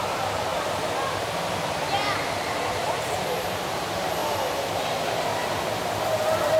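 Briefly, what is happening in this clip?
Indoor water park hall ambience: a steady wash of running water under the chatter of many people.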